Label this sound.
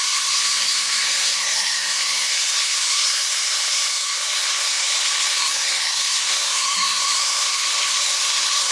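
biscuit joiner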